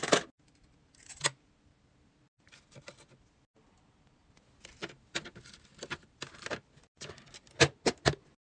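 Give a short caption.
Metal keychain clasps and split rings jangling and clinking, with small plastic items clicking as they are handled and laid out. The clinks come in irregular clusters.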